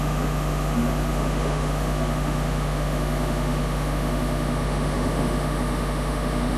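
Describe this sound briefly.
Steady electrical hum made of several constant tones over a faint hiss: room and recording-system hum with no other sound standing out.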